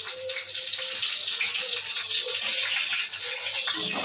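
Parboiled bitter gourds sizzling in hot oil in a kadhai: a steady, loud frying hiss with many small crackles.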